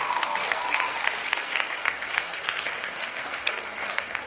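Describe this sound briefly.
Audience applauding.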